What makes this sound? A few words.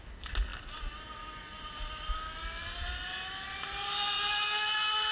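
car engine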